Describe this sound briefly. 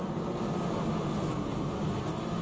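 BMW E36 M3 Evo race car's 3.2-litre straight-six under full race load, heard from inside the cabin.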